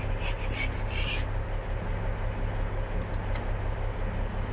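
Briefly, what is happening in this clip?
Diesel engine idling steadily, with intermittent gritty scraping and rubbing as loose dirt and stones are brushed off a dump truck's tailgate by hand.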